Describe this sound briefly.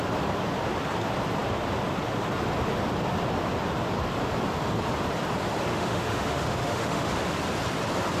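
Steady, even rushing noise with no pitch or rhythm, like running water or wind outdoors.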